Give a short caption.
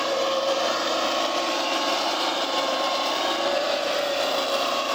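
Engine of a Peterson circular-blade portable sawmill running steadily while the blade cuts along a log.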